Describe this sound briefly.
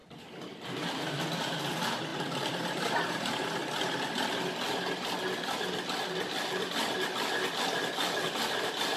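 Hand-cranked geared whisk in a lidded plastic container whirring steadily as it beats egg whites.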